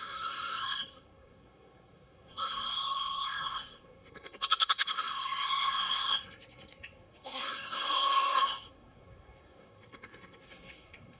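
Goat kid bleating loudly four times, each call about a second long; the third is longer and quavers at its start.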